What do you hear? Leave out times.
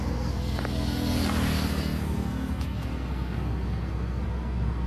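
Highway traffic passing.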